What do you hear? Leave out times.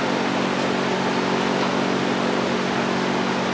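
Steady mechanical hum of a running machine, with a few light clicks.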